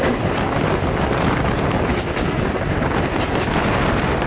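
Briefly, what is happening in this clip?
Loud, steady rumble of a moving passenger train heard from an open coach window, with wheels clattering over rail joints in frequent knocks as electric-hauled trains pass on the next track.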